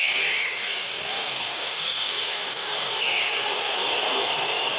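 Steady background hum of insects, with a few short high-pitched calls that drop in pitch and then level off: two close together at the start and a longer one about three seconds in.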